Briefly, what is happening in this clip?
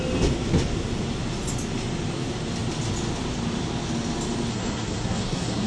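Korail 3000-series electric subway train braking into a station, heard from inside the car.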